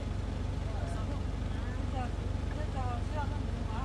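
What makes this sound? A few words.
tractor engine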